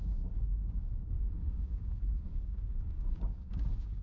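Honda Ridgeline pickup driving over slushy ice, a steady low rumble of engine and tyres.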